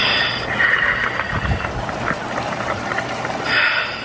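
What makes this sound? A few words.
diving helmet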